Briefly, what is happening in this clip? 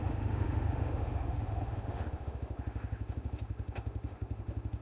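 X-PRO 125cc sportbike engine chugging as the bike slows to a stop, settling into a rough, pulsing idle with each firing stroke distinct.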